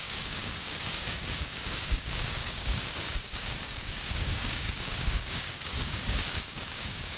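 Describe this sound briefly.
A plastic bag being crumpled and handled without a break: dense, crackling crinkle at an even, fairly loud level, with irregular low bumps from the handling.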